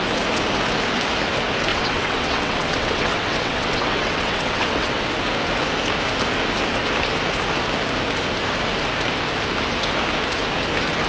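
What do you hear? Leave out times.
Steady rain falling: a dense, even hiss of drops, with a few sharper drop hits standing out.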